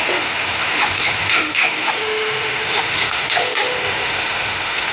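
A metal spatula stirring and scraping a thick fermented-fish chutney paste in a black kadai over a steady sizzle of frying. Two bursts of scraping come about a second in and about three seconds in.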